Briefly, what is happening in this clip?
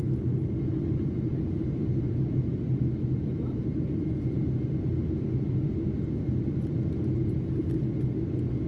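Steady, even drone of a jet airliner in flight heard inside the cabin beside the wing engine: turbofan and airflow noise, low and unchanging, with a faint steady high tone above it.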